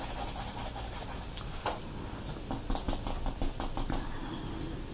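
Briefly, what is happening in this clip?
Graphite pencil scratching on drawing paper in short strokes as lines are drawn.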